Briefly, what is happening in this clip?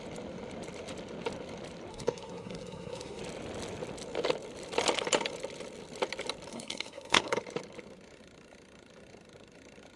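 Riding noise of a cyclocross bike on a grass course.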